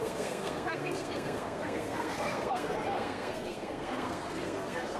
National amusement park, Ulaanbaatar, Mongolei - food court 2
another recording some seconds later